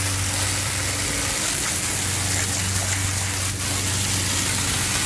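Water from a hose spraying and splashing onto a fiberglass boat deck, a steady hiss, rinsing rust remover off the gel coat.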